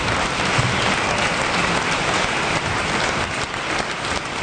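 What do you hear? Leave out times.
Concert audience applauding after an orchestral performance.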